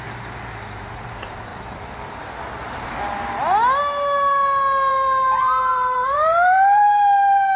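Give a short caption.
Fire engine and command pickup leaving on a call: diesel engine running.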